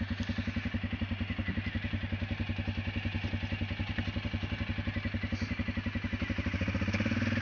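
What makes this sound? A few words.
ATV engine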